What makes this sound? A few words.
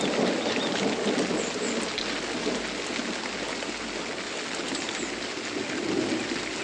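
rain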